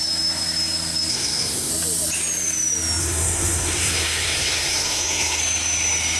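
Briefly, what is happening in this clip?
Construction-site machinery running: a steady low hum under high motor whines.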